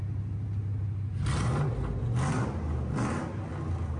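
Ford F-150 FX4 pickup's engine idling, then revved in three short blips of the throttle, starting about one and a half seconds in and under a second apart.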